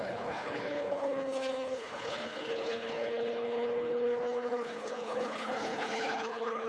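Red Bull Formula One race car engine running at high revs with a steady, high-pitched tone. The pitch dips about one and a half seconds in and climbs again near the end.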